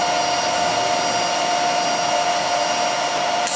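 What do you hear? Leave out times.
TIG welding a steel tube frame: a steady electric arc buzz with a held tone, in several separate runs with a few short knocks between them.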